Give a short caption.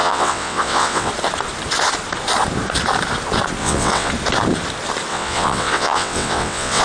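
Footsteps on thin snow and grass at a steady walking pace, each step a short sharp crunch.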